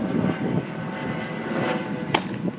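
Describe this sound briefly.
A steady mechanical drone runs throughout, with a few sharp knocks of a tennis ball bouncing on a hard court.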